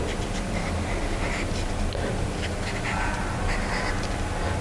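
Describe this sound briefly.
Marker pen drawing outlines on a painted paper sheet: short, scattered scratching strokes.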